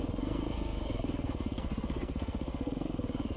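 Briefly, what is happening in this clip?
Dirt bike engine running steadily as the bike rides along, with no sharp changes in pace.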